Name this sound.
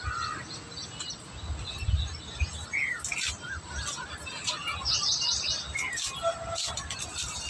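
rooster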